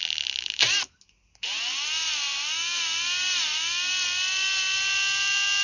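Electric drill turning a left-hand cobalt drill bit into the broken bleed screw of a brake caliper, to pull out the remaining piece. The motor whines in two runs with a sharp click and a short stop about half a second in. In the second run the pitch wavers as the bit bites, then holds steady before the drill stops near the end.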